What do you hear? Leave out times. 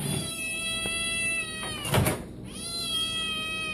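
Tabby kitten meowing loudly and insistently for food.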